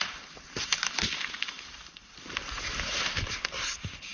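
Footsteps through forest undergrowth: a few sharp snaps in the first second and a half, the loudest just after a second in, then a couple of seconds of rustling.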